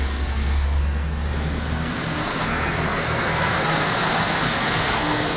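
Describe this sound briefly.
Steady hard rain pouring onto pavement and puddles.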